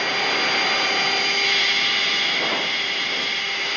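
Steady jet aircraft noise heard inside the cockpit in flight: an even rushing hiss with several constant whining tones running through it.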